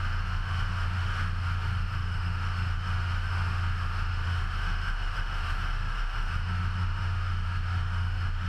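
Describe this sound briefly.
Ikarus C42 ultralight's 100 hp Rotax 912 four-cylinder engine and propeller running steadily in level cruise flight, a constant low drone with a rushing noise over it.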